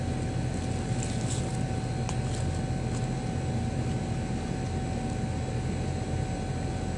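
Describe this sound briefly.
Cat warning off another cat at food.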